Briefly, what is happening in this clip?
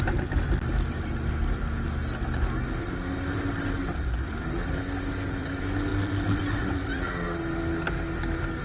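Motorboat engine running under way while towing a tube, with water rushing past the hull.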